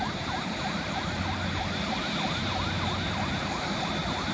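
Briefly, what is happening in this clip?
Airbus A380's four turbofan engines running at taxi power with a steady high whine.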